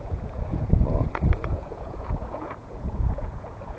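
Wind rushing over the microphone and water washing along the hull of a small sailboat under sail, with a few short sharp clicks about one and a half seconds in.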